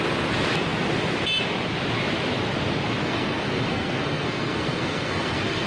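Fast-flowing canal water rushing and churning through the gates of a headworks, a steady loud rush. A short high chirp cuts in about one and a half seconds in.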